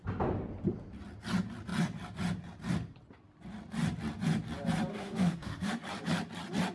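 Butcher's hand saw cutting through a beef bone, rasping back and forth in even strokes. The strokes break off briefly about two and a half seconds in, then resume in a quicker, steady rhythm.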